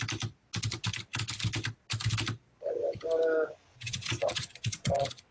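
Computer keyboard typing in several quick bursts of keystrokes, with a brief voice-like sound about two and a half seconds in.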